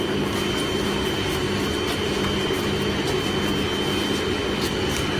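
Steady drone of a London Underground Victoria line train (2009 Stock) standing at the platform, its equipment giving a constant low hum and a thin high whine.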